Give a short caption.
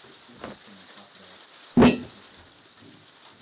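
Hands slapping and patting a lump of wet clay-and-straw cob flat on a wooden board.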